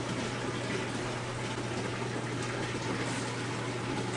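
Steady rush of circulating water with a low, even hum, typical of an aquarium system's pumps and water flow running.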